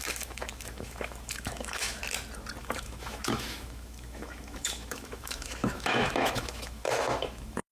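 Crab leg shells cracking and snapping in the hands, with biting, chewing and slurping as crab meat is pulled from the shell by mouth, and a run of sharp crunches. The sound cuts off abruptly about seven and a half seconds in.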